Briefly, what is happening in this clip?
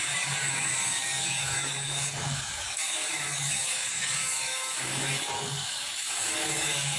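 Electric angle grinder with a thick cutting disc grinding through the welds on steel roof trusses, running steadily with a few brief dips in level as the disc bites into the metal.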